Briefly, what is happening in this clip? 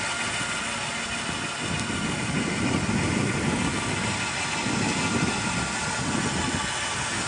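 1:8 scale radio-controlled MB trac 1800 intercooler model tractor driving, a steady mechanical running sound made of several held tones.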